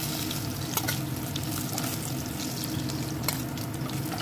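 Fish steaks frying in hot oil with a steady crackling sizzle, and a few sharp clicks of a steel spatula against the pan as the pieces are lifted out.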